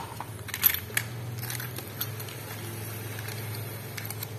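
Light clicks and taps of small hard items being handled during an unboxing, a few sharp ones in the first second and a half, then scattered faint ticks over a steady low hum.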